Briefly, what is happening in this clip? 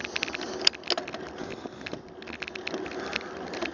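Bicycle riding along asphalt, heard from a bike-mounted camera: wind rushing over the microphone with tyre noise and many small rattles and clicks.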